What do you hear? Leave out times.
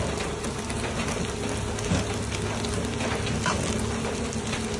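Fried rice sizzling in an aluminium wok while a metal spatula stirs, tosses and scrapes it, with scattered clicks of the spatula against the pan over a steady low hum.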